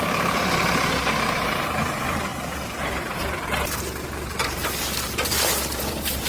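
Sonalika DI 750 tractor's diesel engine running steadily under load, hauling a heavily loaded trolley in third low gear. A sharp knock comes a little over five seconds in.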